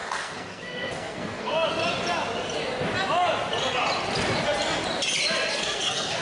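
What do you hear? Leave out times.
Live handball game sound in a sports hall: a handball bouncing on the wooden court in repeated knocks, shoes squeaking and players shouting.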